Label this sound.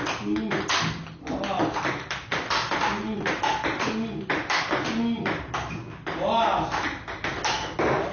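table tennis ball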